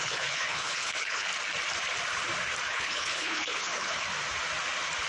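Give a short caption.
Poha and potato fingers deep-frying in hot oil: a steady sizzling hiss with a few sharp crackles and pops.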